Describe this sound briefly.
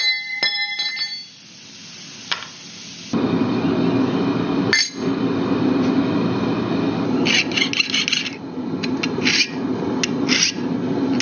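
Steel clinking and knocking as a lawnmower blade is handled and struck on a vise and an anvil.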